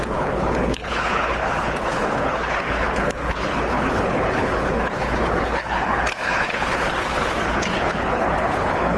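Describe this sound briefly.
Ice hockey rink ambience: skates scraping on the ice, stick and puck clicks and spectators talking.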